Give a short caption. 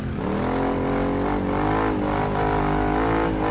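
Arctic Cat Wildcat X side-by-side's V-twin engine revving hard under racing load, its pitch climbing in long sweeps and dropping away again several times as the throttle is opened and closed.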